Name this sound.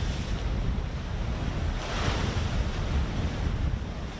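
wind and waves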